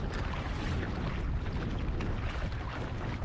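Wind buffeting the microphone over water rushing and splashing along a moving kayak, as a string of sheepshead is dragged through the water beside the hull.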